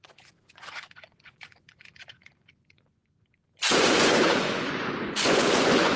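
A .303 British Lewis light machine gun firing on full automatic in two bursts, the first starting about three and a half seconds in and the second about a second and a half later. A few faint clicks of handling the gun come first.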